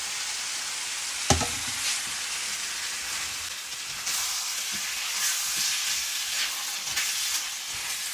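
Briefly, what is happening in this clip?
Potato and green bell pepper pieces sizzling in a non-stick frying pan as a wooden spatula stirs them.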